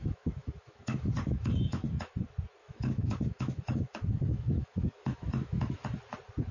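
A thin steel carving tool scratching and picking at a carved wooden elephant: a run of sharp, irregular clicks and scrapes that begins about a second in. Underneath is an uneven low rumble.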